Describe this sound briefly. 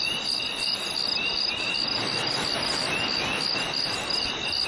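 A summer-night chorus of crickets and other insects: a steady high trill, a regular pulsing chirp just above it, and shorter irregular chirps a little lower in pitch.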